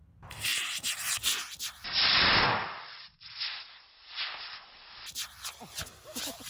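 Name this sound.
model rocket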